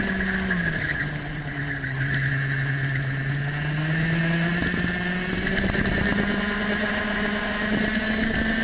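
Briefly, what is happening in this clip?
Two-stroke racing kart engine running at high revs on the straights. Its pitch drops as it slows for corners and climbs back as the throttle opens again, several times over.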